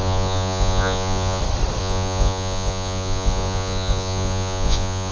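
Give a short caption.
Outdoor ambience.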